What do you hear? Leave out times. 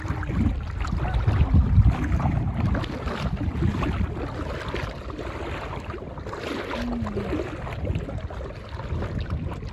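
Wind rumbling on the microphone with water sloshing as someone wades through shallow sea water.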